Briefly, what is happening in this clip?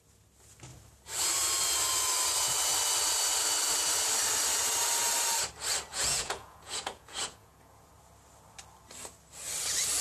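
Cordless drill boring pilot holes into spruce roof battens.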